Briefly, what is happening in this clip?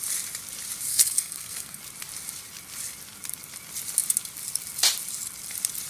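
A fire of dry palm fronds and bamboo burning, crackling steadily with frequent sharp pops.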